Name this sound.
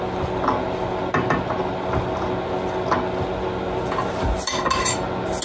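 hand tool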